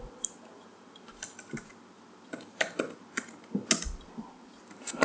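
Typing on a computer keyboard: faint, slow, uneven keystrokes with short pauses between them.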